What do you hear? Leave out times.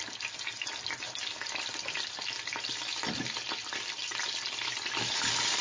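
Chicken thighs searing in hot oil and bacon fat in a stainless steel pot: a light crackling spatter.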